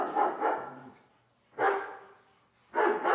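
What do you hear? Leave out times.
A dog barking in quick runs of several barks each, with short pauses between the runs.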